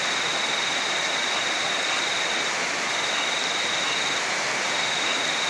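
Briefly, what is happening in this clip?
Steady rain falling, with a cricket trilling in long high-pitched runs broken by short pauses.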